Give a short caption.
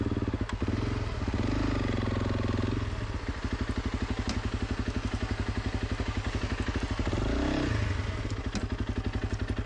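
Honda CRF300 Rally's single-cylinder four-stroke engine running while the bike is ridden off-road, its revs rising and falling repeatedly with the throttle.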